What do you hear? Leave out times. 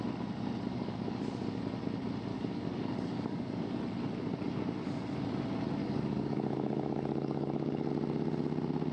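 Harley-Davidson V-twin motorcycle engine running steadily at road speed as it is ridden.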